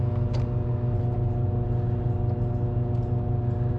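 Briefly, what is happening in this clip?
Steady, even machinery hum running throughout, with a few light clicks as wires and connectors are handled inside an electrical drive cabinet.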